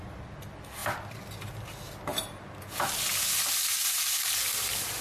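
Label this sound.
knife and frying pork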